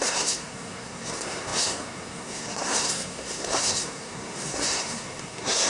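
Magic: The Gathering trading cards slid one at a time off one stack onto another in the hands: soft papery swishes about once a second, the loudest near the end.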